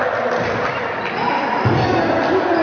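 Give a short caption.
Volleyball game in a gymnasium: players' voices echoing around the hall, over repeated thuds of the ball being struck and bouncing on the wooden floor.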